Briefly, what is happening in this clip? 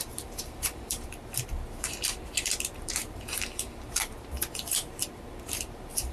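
Long fingernails clicking and tapping against one another in quick, irregular sharp clicks, with one louder click late on.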